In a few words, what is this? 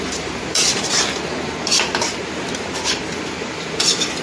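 spoon and pan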